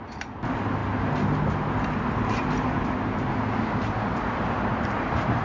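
A motor running steadily with a low, even hum under a noisy wash, starting abruptly about half a second in.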